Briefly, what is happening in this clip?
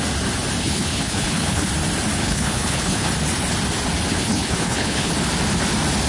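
Freight train of railway tank wagons rolling past close by: a loud, steady rumble of steel wheels running on the rails.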